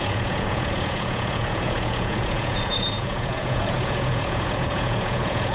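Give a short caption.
Four-wheel-drive vehicle's engine running at low speed as it drives along a rough sandy track, with a steady low drone and road noise.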